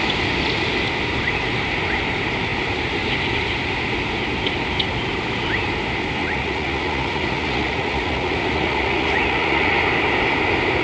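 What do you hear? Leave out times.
Steady outdoor ambience at an empty watering hole.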